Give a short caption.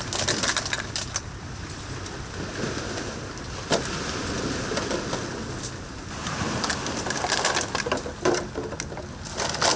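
Plastic bottles and a large plastic rubbish bag crinkling and crackling as litter is picked out by hand from among pebbles and dry twigs and stuffed into the bag, in irregular sharp crackles.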